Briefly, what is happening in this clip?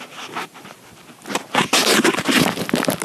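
Crackling rustle from a handheld phone being moved, with something rubbing against its microphone.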